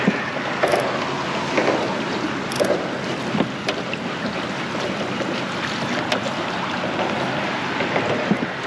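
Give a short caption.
Steady wind rumbling on the microphone and water lapping around a small boat, with a few sharp knocks.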